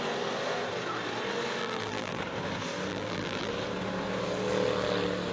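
Several dirt-track stock car engines running hard in a race, their pitches rising and falling as the cars go around the oval, growing a little louder about five seconds in as a car comes by.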